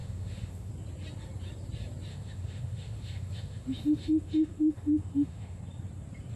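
A coucal calling: a run of about seven deep, evenly spaced hoots lasting about a second and a half, just past the middle.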